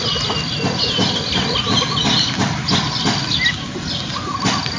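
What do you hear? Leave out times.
Newborn puppies squeaking and whimpering in many short, high-pitched squeals while they crawl and nurse, with a thin steady high tone coming and going in stretches behind them.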